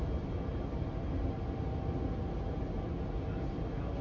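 Rubber-tyred automated people-mover car (PHX Sky Train, Bombardier Innovia APM 200) running at speed along its concrete guideway, heard from inside the car: a steady low rumble with a few faint steady tones above it.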